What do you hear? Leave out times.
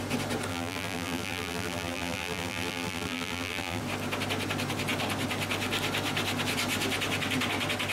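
Fingertips rubbing damp paper off a dried Mod Podge image transfer: a quiet, continuous scratchy rubbing of many quick strokes. The softened paper backing is being rolled away so that only the printer toner image stays on the card.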